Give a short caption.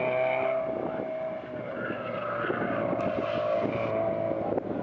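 VW Scirocco autocross car's engine revving up and down as it is driven hard around a cone course, with its tyres squealing through the turns several times.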